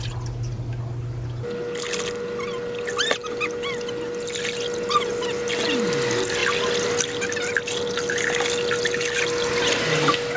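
Water poured from a plastic cup over a puppy standing in a tub of bathwater, trickling and splashing back into the water in repeated scoop-and-pour strokes. From about two seconds in a steady hum runs underneath.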